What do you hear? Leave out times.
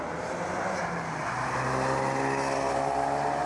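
A Ford Focus RS and a Ford Mustang drifting, with tyres squealing in long wavering screeches and engines revving hard.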